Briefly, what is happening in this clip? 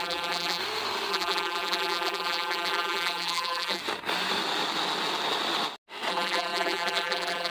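Cordless 24-volt mini chainsaw cutting through a log: its electric motor and chain run steadily under load.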